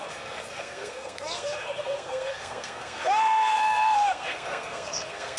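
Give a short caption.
Open-air racetrack ambience with distant, indistinct voices.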